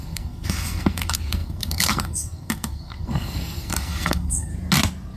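A flexible black cover sheet being peeled up off the top of a wooden stingless-bee hive box, crackling and ticking irregularly as it pulls free of the box's sticky edges, with one louder snap near the end.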